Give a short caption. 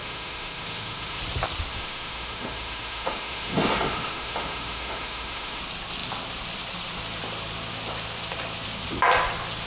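Steady rain falling, an even hiss.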